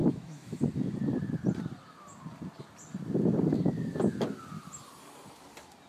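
Footsteps and rustling handling noise as a car's bonnet is released and lifted, with a couple of sharp clicks from the catch and hinges about four seconds in.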